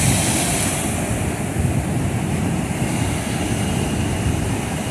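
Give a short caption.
Ocean surf breaking and washing up the sand in a steady rush, with wind rumbling on the microphone.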